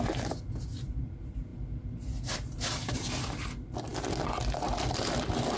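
Clear plastic wrap crinkling as a wrapped pouch is handled and lifted out of a cardboard box: a quiet spell early on, then irregular rustling and crinkling from about two and a half seconds in, busiest in the second half.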